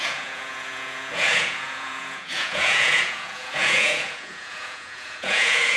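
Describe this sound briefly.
Battery-powered Maisto Tech McLaren P1 RC toy car's small electric drive motor whirring as it drives over a hardwood floor. It surges and eases again and again as the throttle is worked.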